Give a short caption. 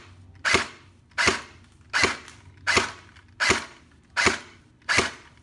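CYMA SVU airsoft rifle firing single shots in a steady series, each a sharp crack with a short tail, through a chronograph on its muzzle.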